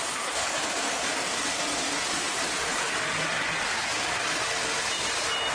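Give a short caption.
Four-spindle CNC router (STYLECNC S1-IV-2) running, its spindles cutting grooves into a wood panel: a steady, loud whine and cutting noise that holds an even level.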